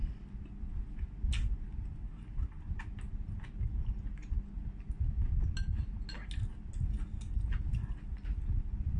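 Close-miked chewing of a mouthful of shabu (soft vegetables and sliced pork) with lips closed, a steady low mouth sound, with about six short sharp clicks scattered through it from the mouth and the metal chopsticks at the bowl.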